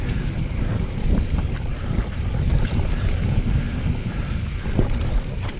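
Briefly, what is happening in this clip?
Mountain bike riding down a dirt trail: heavy wind rumble on the camera microphone, with scattered knocks and rattles of the bike over bumps.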